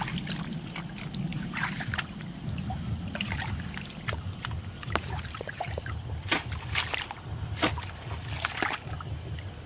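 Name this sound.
water splashing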